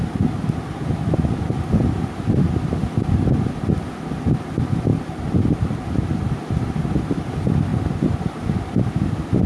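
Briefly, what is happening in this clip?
Moving air buffeting the microphone: an uneven, fluttering low rumble with no steady rhythm, typical of a fan's air stream hitting a phone microphone.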